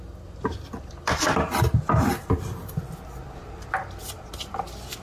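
Diced pumpkin being swept off a wooden cutting board into a disposable aluminium foil pan: a quick cluster of knocks and scraping a little over a second in, then a few single taps.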